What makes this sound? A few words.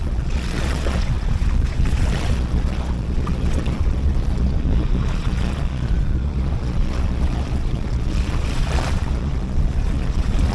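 wind and waves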